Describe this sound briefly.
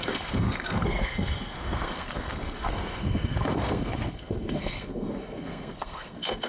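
Wind buffeting the microphone and water lapping against a fishing kayak, with scattered small clicks and knocks of handling rod, reel and hull as a small bass is reeled in and lifted aboard.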